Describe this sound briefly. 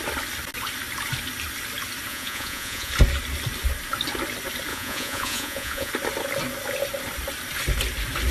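Kitchen tap running into a sink while something is rinsed under it, with small knocks and splashes.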